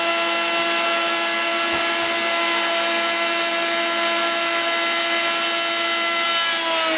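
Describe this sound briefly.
Router in a router table switched on and spinning up to a steady high whine.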